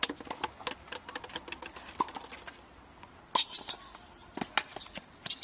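Tennis rally on a hard court: a string of sharp knocks from racket strikes, ball bounces and the players' shoes, with the loudest cluster of hits about three and a half seconds in.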